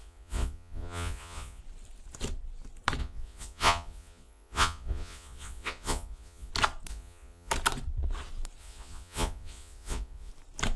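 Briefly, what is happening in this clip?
Slime being squished by hand.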